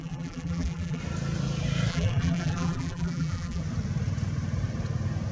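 Steady low engine rumble, like a motor vehicle running nearby, cutting in after a split-second silence.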